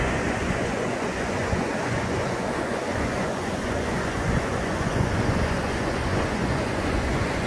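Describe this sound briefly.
Water pouring over Athirapally Falls: a large waterfall's steady, even rush.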